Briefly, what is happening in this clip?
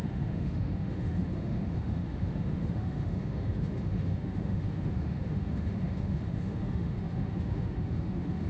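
Airbus A321 jet engines at takeoff thrust, heard from inside the cabin as a loud, steady deep rumble through the takeoff roll and climb-out.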